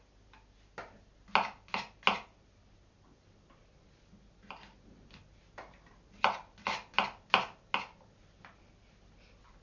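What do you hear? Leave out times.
Kitchen knife slicing brown mushrooms on a cutting board: runs of four to six quick, sharp taps as the blade goes through and strikes the board, with short pauses between the runs.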